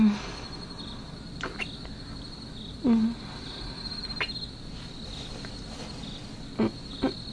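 Crickets chirping in a steady, pulsing high trill, with a few soft, brief sounds on top.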